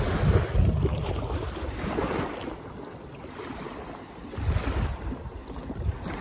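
Small waves washing in and out on a sandy beach, swelling and fading every couple of seconds, with wind gusting on the microphone.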